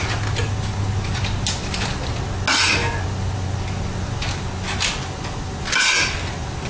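Metal spoon scooping black beans from a saucepan, scraping and clinking against the pan, with three sharp knocks a few seconds apart.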